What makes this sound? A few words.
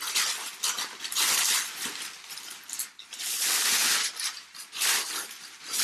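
packing paper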